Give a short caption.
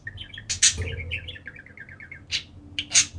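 Pet budgerigars chattering.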